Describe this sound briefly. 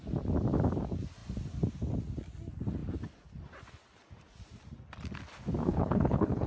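Rushing noise of skis sliding over snow, coming in uneven surges.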